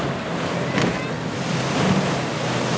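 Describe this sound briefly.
Powerboat engines running, with waves splashing and wind buffeting the microphone.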